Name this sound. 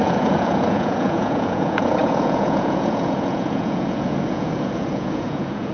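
bus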